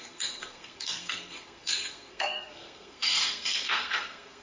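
A metal spoon scraping fresh cream out of a small bowl and clinking against the rim of a glass bowl of curd: a run of short clinks and scrapes, the loudest and longest a little past three seconds in.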